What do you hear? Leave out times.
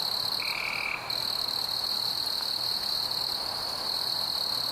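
Outdoor ambience of insects and frogs: a steady, high-pitched insect drone.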